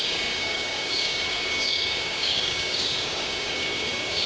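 Steady, loud rushing noise with a thin, high, steady whine running through it.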